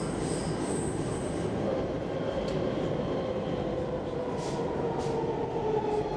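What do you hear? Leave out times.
Stockholm Metro C14 train running, heard from inside the passenger car.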